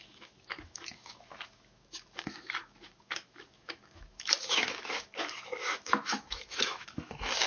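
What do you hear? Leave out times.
Two people biting into and chewing BHC fried cheese balls: irregular crisp crunching and crackling of the fried crust, heaviest in clusters of bites.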